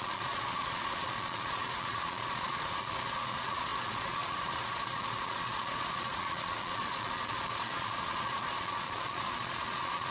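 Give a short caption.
Speed Queen top-loading washing machine filling with water.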